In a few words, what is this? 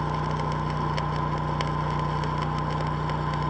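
welding arc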